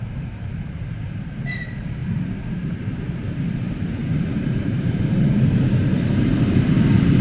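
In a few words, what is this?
vehicle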